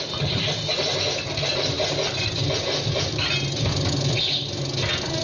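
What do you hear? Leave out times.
Film projector running close by: a steady mechanical clatter and rattle.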